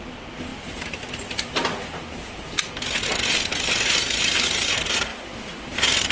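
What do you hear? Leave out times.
Steel chain rattling through a lever chain hoist, in bursts of quick metallic clicking.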